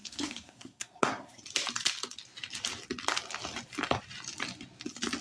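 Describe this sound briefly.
Blocks of dyed gym chalk crushed and crumbled between the fingers: dense, irregular crunching and crackling.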